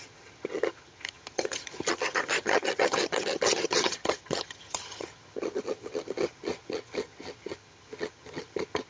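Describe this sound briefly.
Black pen scratching on paper in many quick, short strokes while drawing feathers.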